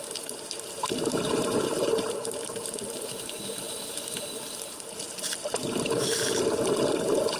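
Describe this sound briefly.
A scuba diver's regulator heard underwater.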